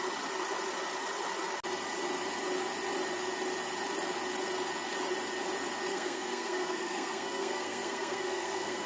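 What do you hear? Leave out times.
Wood lathe running, with a hand-held turning tool cutting grooves into a spinning wooden spindle.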